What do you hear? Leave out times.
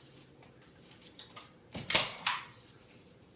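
Staple gun firing staples through paper into a bulletin board.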